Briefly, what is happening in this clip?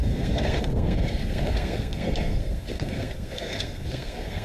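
Mountain bike rolling down a rocky, gravelly trail: tyres crunching over loose stones, with scattered knocks and rattles from the bike.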